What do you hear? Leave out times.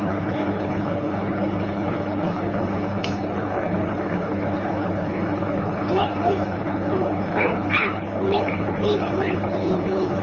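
A steady electrical hum, like that of a running appliance or motor, with a few soft spoken words over it.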